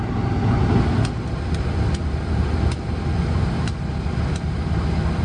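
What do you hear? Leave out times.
CC 203 diesel-electric locomotive hauling a passenger train past at speed: a steady low engine and running-gear rumble with scattered clicks of wheels over the rail.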